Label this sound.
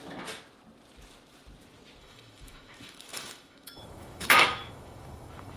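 kitchen clatter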